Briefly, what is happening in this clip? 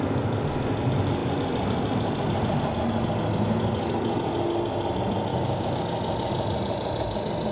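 Simulated diesel truck engines from the sound modules of 1:14-scale RC model trucks, idling and running steadily, several overlapping.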